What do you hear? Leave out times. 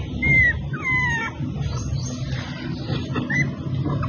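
Beagle puppies whining and yelping in short high-pitched squeaks that bend downward, coming in a few bursts during play.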